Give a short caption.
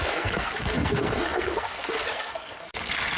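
Water sloshing and splashing out as a plastic tub of dirty bathwater is tipped out.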